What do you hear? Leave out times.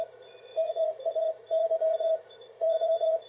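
Morse code (CW) signal heard through a Ten-Tec 1056 direct-conversion receiver: a steady mid-pitched tone keyed on and off in dots and dashes over a hiss of band noise, with fainter signals keying behind it and a couple of brief clicks.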